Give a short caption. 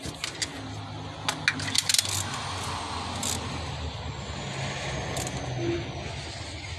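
Metal clinks and clicks of a ratchet, extension and socket being worked on the spark plugs.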